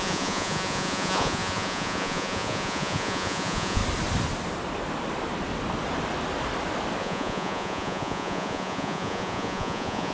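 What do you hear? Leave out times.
Steady rushing of flowing creek water, with a few dull low thumps along the way.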